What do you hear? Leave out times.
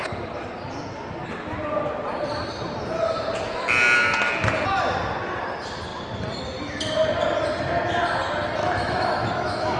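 Basketball dribbling and bouncing on a hardwood gym court amid many overlapping shouting voices of players and spectators, echoing in a large hall.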